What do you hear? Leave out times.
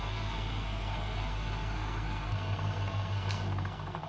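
Restored Soviet 2M112 bench drill press running with a steady motor hum, fed through a frequency converter.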